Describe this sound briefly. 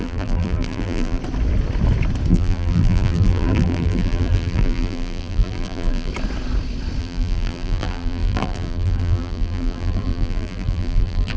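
Wind buffeting the microphone over the noise of a Norco mountain bike's tyres running down a dirt trail, with scattered sharp rattles and clicks from the bike.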